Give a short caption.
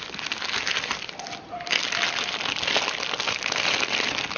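Bubble-wrap and clear plastic bag packaging crinkling and rustling as it is handled and pulled open, going on and off with short pauses.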